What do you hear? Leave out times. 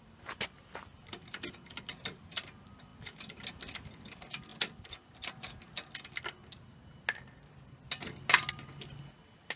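Steel lug nuts being worked off the wheel studs with a breaker bar and socket: a long string of sharp metal clicks and clinks, a few of them ringing briefly like a ping, coming in flurries.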